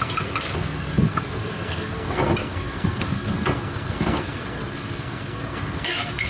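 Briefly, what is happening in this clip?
Noodles sizzling in a large steel wok over a fire while a metal spatula stirs and scrapes them.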